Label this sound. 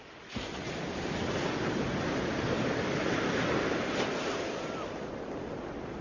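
waves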